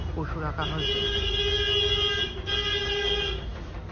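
A vehicle horn sounds as one steady, held note for nearly three seconds, with a brief break partway through.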